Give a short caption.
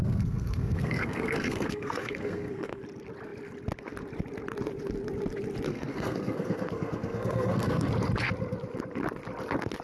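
Steady boat engine hum with water sloshing and gurgling close to the microphone.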